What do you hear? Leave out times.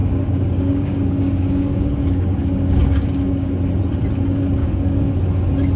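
CAT 320C hydraulic excavator's diesel engine running steadily under load while the boom and bucket work, heard from inside the operator's cab.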